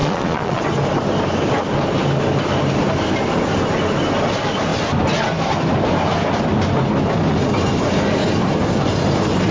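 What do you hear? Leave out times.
Loud, steady running noise of BR Standard Class 2 2-6-0 steam locomotive No. 78022 on the move, heard from inside its cab.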